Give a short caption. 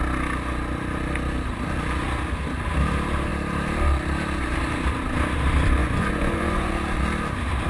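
Dirt bike engine running at varying throttle while riding a rough dirt trail, with wind on the helmet-mounted camera's microphone.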